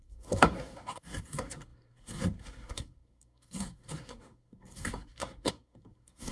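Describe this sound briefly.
Kitchen knife chopping red and yellow bell peppers on a wooden cutting board.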